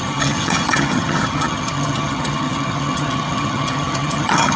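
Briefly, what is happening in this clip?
A steady mechanical hum, carrying two constant tones, with a few sharp clattering knocks.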